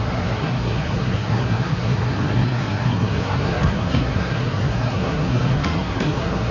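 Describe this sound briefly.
A steady, low machine hum and rumble from bakery equipment, with a few faint taps.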